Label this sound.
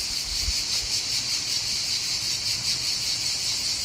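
insects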